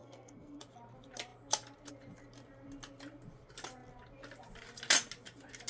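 Hard plastic toy parts of a Megazord figure clicking and clacking as they are handled and snapped on and off. The clicks are irregular, with three louder clacks about one and a half seconds in, about four and a half seconds in and near the end.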